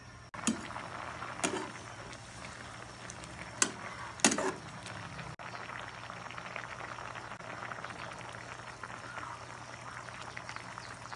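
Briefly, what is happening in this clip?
Pot of soup boiling on the stove, a steady bubbling hiss.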